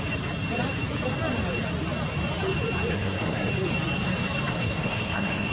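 A steady high-pitched whine with a fainter tone above it, held without change, over a continuous low rumble and faint distant voices.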